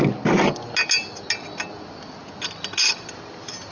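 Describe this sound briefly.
Steel mower blade being handled and fitted onto the blade adapter under a mower deck: scattered metal clinks, knocks and scraping.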